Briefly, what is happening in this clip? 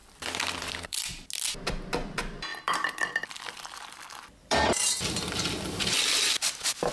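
Kitchen prep sounds in quick succession: metal and glass clinking, knocking and scraping as food is tipped from a stainless steel bowl into a mesh sieve over a glass bowl, with short quiet gaps between.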